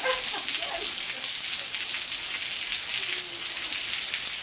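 Steady rain falling on a concrete walkway and gravel beds: an even, dense hiss made up of countless small drop splashes.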